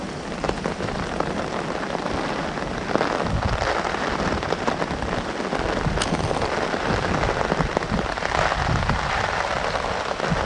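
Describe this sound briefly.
Heavy nor'easter rain falling hard and steadily, swelling louder a few times, with gusts of wind rumbling on the microphone.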